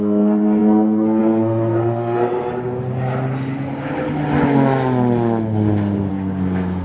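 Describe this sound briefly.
Single-engine propeller aerobatic aircraft flying a display overhead. The engine and propeller drone climbs in pitch.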